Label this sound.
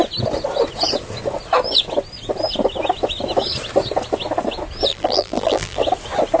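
chicken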